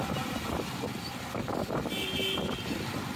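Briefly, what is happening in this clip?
City road traffic heard from a moving vehicle: motorcycle and car engines running and tyre noise.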